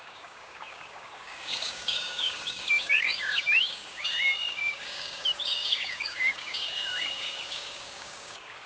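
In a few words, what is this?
birds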